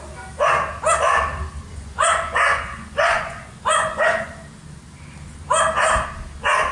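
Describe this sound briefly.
Two dogs barking nonstop in rapid volleys.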